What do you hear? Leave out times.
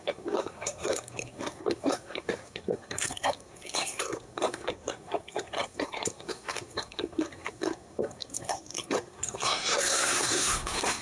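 Close-miked eating of crispy fried chicken.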